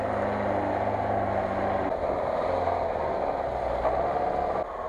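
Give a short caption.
Off-road vehicle engines running under load in snow and mud, heard through a string of short clips, so the engine note changes abruptly at each cut.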